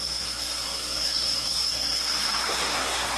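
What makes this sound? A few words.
river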